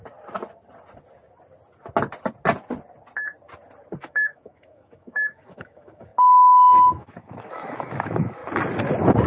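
Ski race start-gate countdown beeper: three short high beeps about a second apart, then one longer, lower and louder beep that signals the start. A few knocks and clicks come before the countdown. After the long beep, skis run over the snow with wind on the microphone, growing louder as the skier picks up speed.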